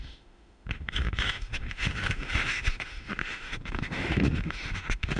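Irregular scraping and clattering with many small knocks as the wooden model yacht hull and camera are handled, starting briefly, pausing, then running densely from about half a second in, with one sharp knock near the end.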